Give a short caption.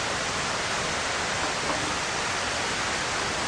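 Steady rushing of a nearby mountain stream.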